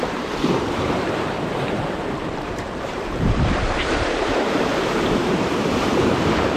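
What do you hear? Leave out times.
Sea surf washing over rocks, with wind buffeting the microphone; the wash swells and eases.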